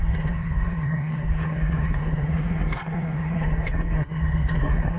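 Tractor engine idling steadily, with a few sharp metallic knocks from steel lift parts being handled between about two and a half and four seconds in.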